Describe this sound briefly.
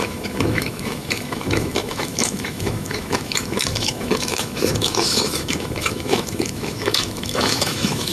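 Close-up crunchy bites and chewing of crispy breaded fried chicken, with sharp crunches coming irregularly all through.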